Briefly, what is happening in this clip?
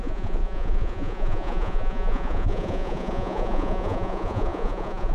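Ocean surf breaking and washing, the rush swelling and easing several times, over the low rumble of wind buffeting the microphone.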